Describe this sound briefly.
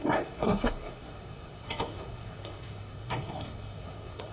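Scattered metallic clicks and clinks from C3 Corvette parking brake shoes, retaining spring and pin being handled against the backing plate.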